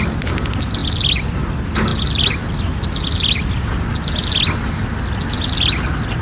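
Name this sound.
bird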